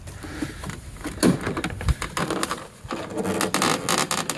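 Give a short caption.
Plastic body trim panel on a Ford Bronco's rear corner being pulled and wiggled by hand to free its clips: scattered clicks and knocks of the plastic throughout.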